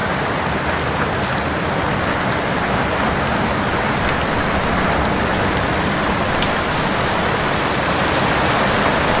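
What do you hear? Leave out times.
Steady rain falling in an even hiss, with a few sharper drop hits standing out now and then.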